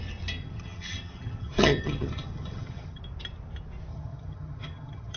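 Steel bolts and valve hardware clinking and tapping as they are handled, a string of short light clicks with one louder knock about one and a half seconds in.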